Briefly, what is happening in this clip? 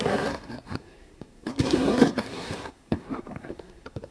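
Utility knife slitting packing tape along the seam of a cardboard box, with the tape tearing and the blade scraping over the cardboard.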